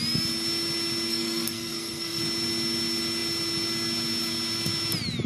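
Small electric blower fan of a power-bank-driven mini wood stove speeding up to a high whine at the start, blowing air into the fire. It holds a steady pitch for about five seconds, then winds down near the end.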